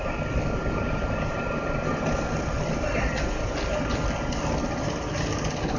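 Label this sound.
bag sewing machine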